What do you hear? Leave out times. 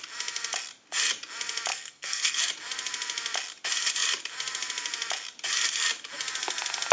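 Rotary dial of a candlestick telephone being dialled one digit at a time: a run of clicking bursts, one for each digit as the dial spins back.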